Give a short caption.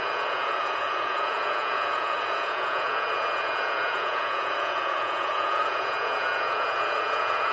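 Battery-powered underwater scooter running beneath the surface: a steady rushing hiss of motor and propeller with a whine that slowly wavers in pitch.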